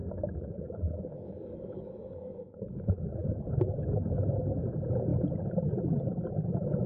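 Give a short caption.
Loud, muffled rushing and gurgling of water, heard through an underwater camera.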